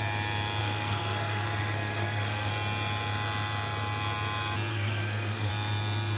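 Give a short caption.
Spindle moulder running steadily with its power feeder, driving a strip of red deal pine past the cutter to machine a handle profile: a low hum with the noise of the cutter working the wood.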